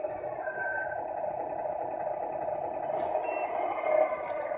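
Tamiya MFC-01 sound unit in a 1/14 RC Scania tractor truck playing its simulated diesel engine sound through a small speaker as the truck drives. A brief high beep comes about a second in.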